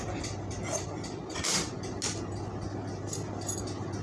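Scissors snipping through cotton cloth, with a few light clicks and one louder sharp clack about one and a half seconds in, then a smaller click just after, over a low steady hum.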